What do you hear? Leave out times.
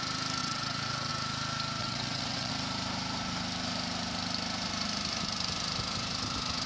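Small engine running steadily, driving the homemade side paddle wheels of a pontoon boat, with the wheels churning and splashing the water.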